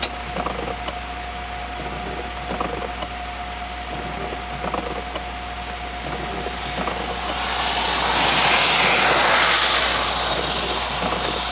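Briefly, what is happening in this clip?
A car passing on the road.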